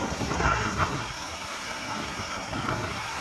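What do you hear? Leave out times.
Truck engine running steadily, with a high, steady whine over the engine noise.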